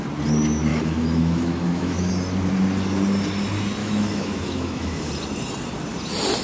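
A motor vehicle's engine running with a steady low hum that fades away about four and a half seconds in, with a few small bird chirps over it. Near the end there is a short high hiss.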